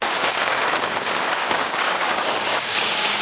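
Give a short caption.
Wind buffeting the microphone of a cyclist's camera while riding along the road, a steady rumbling rush.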